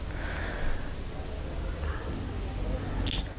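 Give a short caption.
Wet squishing and small clicks of fingers handling chutney-coated chilli pakoda and soft sponge rasgulla.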